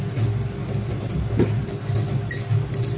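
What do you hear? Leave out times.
A fork mashing ripe bananas in a stainless steel bowl: irregular scrapes and clicks of the tines against the metal, over a steady low hum.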